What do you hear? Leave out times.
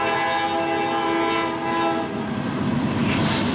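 GE C44-9W diesel locomotive's multi-note horn sounding about five long blasts at a grade crossing. Under and between the blasts comes the rumble of the locomotive and freight cars rolling past with clickety-clack over the rail joints.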